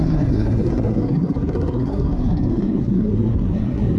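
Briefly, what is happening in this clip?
Helicopter hovering low overhead: a loud, steady drone of rotor and engine.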